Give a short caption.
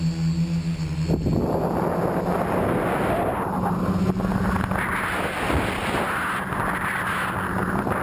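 Tricopter's electric motors and propellers humming in flight, the pitch stepping up and down a few times as the throttle changes, under loud wind rush over the onboard camera's microphone.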